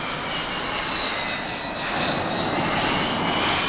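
Dassault Mirage III jet fighter's Atar turbojet running as the aircraft taxis, a steady rushing noise with a high whine that sags slightly and then rises toward the end.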